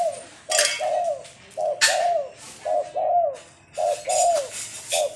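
Spotted dove cooing: a repeated two-part coo, a short note followed by a longer falling note, about once a second, five or six phrases in all.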